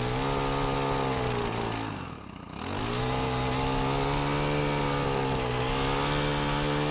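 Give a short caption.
Makita EM2650UH four-stroke brush cutter engine idling after being pull-started.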